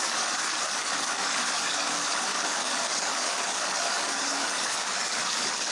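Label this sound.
water spray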